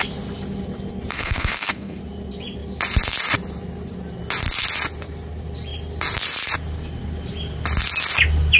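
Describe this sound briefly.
Stick (arc) welding with a coated electrode, the arc struck and broken in a steady rhythm.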